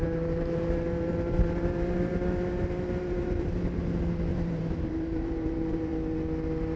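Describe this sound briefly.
A Triumph Street Triple 765 RS inline-three with a Racefit Growler full exhaust, running steadily at highway speed under wind noise.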